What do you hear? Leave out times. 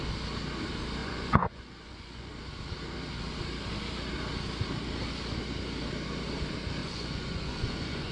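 Pressure washer running steadily while its wand sprays water onto wooden deck boards, a hiss of spray over a steady motor drone.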